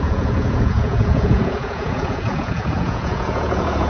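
Tow truck engine idling steadily, with wind buffeting the microphone.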